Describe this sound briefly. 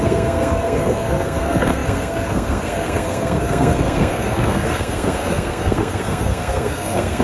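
Train running along the track, heard from on board: steady rumble and wind on the microphone.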